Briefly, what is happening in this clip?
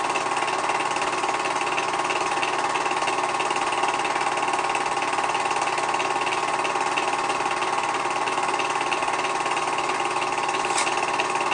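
Home-movie film projector running: a steady mechanical whir of the motor and film transport, with a few faint ticks.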